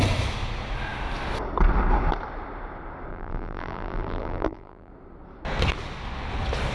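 Handling noise from the camera being picked up and moved by hand: rubbing and rumbling against the microphone with several sharp knocks and thumps, the loudest about one and a half and four seconds in.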